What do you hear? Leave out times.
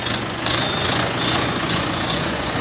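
Mahindra 585 DI tractor's four-cylinder diesel engine running steadily at low revs while the tractor is driven and turned.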